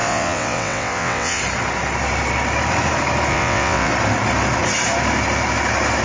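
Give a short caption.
Heavy truck's diesel engine running while it maneuvers, with several short sharp air-brake hisses.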